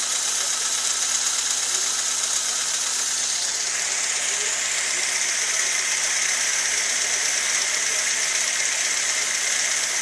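Fiat Tempra's carburetted petrol engine idling steadily, heard close up in the engine bay, with a steady high hiss over it that changes pitch about three and a half seconds in.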